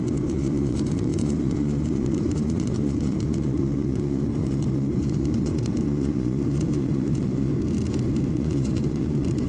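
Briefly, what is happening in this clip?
Jet airliner's engines at takeoff power, heard from inside the cabin over the wing: a loud, steady, deep rumble through the takeoff roll, lift-off and initial climb.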